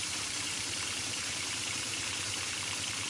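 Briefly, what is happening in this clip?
Teletype ASR 33 printing text read from its paper tape.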